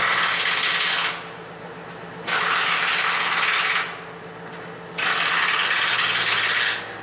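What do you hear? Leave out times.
Truck-mounted crane's diesel engine running steadily while lifting.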